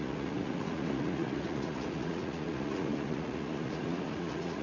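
Steady low background hum and rumble, even in level throughout, with faint light ticks now and then.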